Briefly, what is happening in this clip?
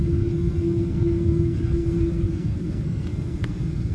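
Jet airliner cabin noise during the landing rollout: a loud, steady low rumble from the wheels on the runway and the engines.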